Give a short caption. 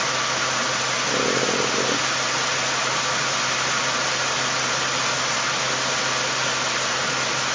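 Car engine idling steadily.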